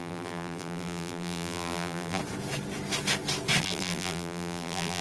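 A plastic fondant cutter being pressed down hard by hand into rolled-out sugarpaste on a floured board: a quick run of soft knocks and rubbing scrapes, strongest a little under four seconds in, with a couple of fainter taps near the end.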